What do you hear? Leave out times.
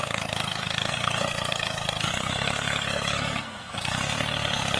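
Tractor engine running steadily.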